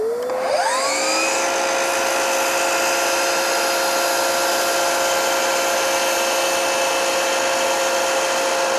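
Miter saw switched on with a click, its motor winding up to a steady high whine while the blade is brought down into the upturned MDF baseboard for a relief cut along the profile. Near the end the trigger is let go and the motor winds down, falling in pitch.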